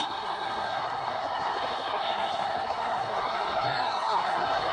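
Vehicle siren of a convoy's escort, sounding in a fast, even pulsing pattern that cuts in abruptly just after the start.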